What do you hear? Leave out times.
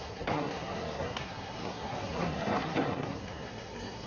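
A steady machine hum.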